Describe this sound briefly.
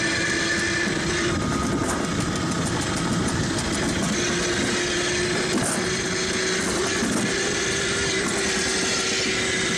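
Wheeled summer-toboggan sled running fast down a stainless-steel trough: a loud, continuous rolling rumble from the track, with a faint whine that drifts slowly in pitch.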